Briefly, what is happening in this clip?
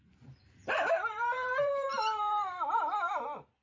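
Mother dog giving long, wavering, howling barks, two drawn-out calls.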